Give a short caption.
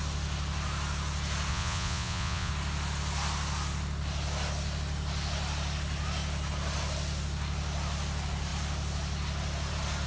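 The engine-driven pump of a soft-wash rig running steadily at an even speed, with a rushing hiss over it that swells and fades.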